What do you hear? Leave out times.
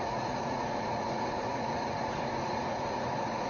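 ALTCK36A slant-bed CNC lathe running, its spindle turning a long steel shaft between chuck and tailstock centre: a steady machine whine made of several constant tones.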